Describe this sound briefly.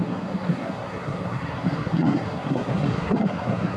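New Mexico Rail Runner Express diesel commuter train running as it pulls out of the station and slowly approaches, a low continuous rumble.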